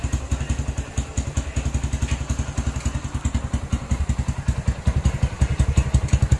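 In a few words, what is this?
motorcycle exhaust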